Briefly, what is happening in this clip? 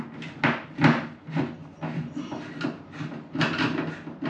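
Irregular clicks and knocks from a plastic ceiling light fitting being handled and taken apart by hand.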